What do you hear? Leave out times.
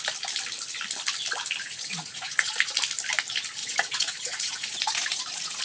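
Birds chirping in short repeated calls.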